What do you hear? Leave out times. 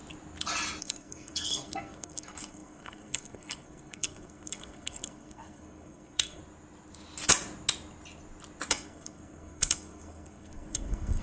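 A person chewing and biting food close to the microphone.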